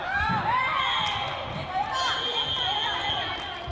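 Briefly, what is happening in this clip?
Indoor volleyball play in a large, echoing sports hall: the ball is struck by hands and slaps the wooden court in sharp knocks, under constant calling and shouting from players.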